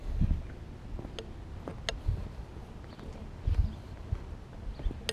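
Footsteps on a wet concrete grass-paver path, with a few sharp clicks over them; the sharpest click, near the end, is one the walkers notice and put down to their bag.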